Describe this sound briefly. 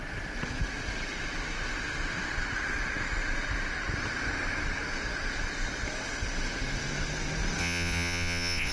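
Riding noise on a moped over wet asphalt.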